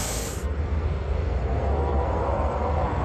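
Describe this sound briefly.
Airliner on landing, a steady rushing roar with a low rumble.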